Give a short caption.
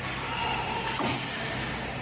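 Ice hockey play in an arena: a steady low hum under a noisy hiss of skates on the ice.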